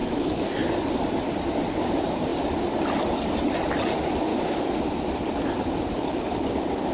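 Steady rush of river water running over rocks.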